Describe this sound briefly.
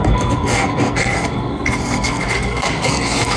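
Cardboard perfume packaging and paper cards being handled.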